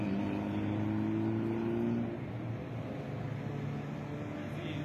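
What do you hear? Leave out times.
A car engine accelerating through the gears.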